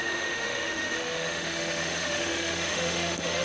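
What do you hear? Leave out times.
Mitsubishi Colt Diesel dump truck's diesel engine running as the truck drives along a dirt track, its note stepping up and down in pitch.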